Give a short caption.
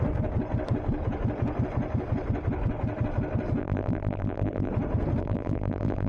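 Small fishing boat engine running steadily with a rapid, even chugging pulse.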